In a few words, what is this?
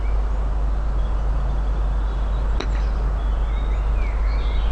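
golf club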